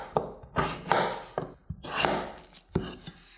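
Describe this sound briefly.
Knife cutting raw potatoes on a cutting board: runs of quick, sharp strokes separated by short pauses.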